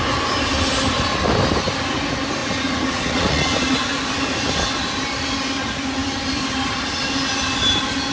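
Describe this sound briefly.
Union Pacific double-stack intermodal freight train passing at speed. Steady rumble of steel wheels on rail with a few faint clicks.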